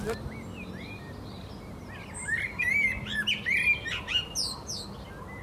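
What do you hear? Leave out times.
Common blackbird singing.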